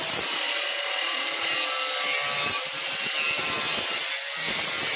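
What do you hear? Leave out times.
Electric angle grinder cutting through the sheet steel of an old car cowl panel.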